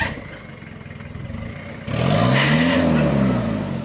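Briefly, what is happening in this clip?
Off-road truck engines.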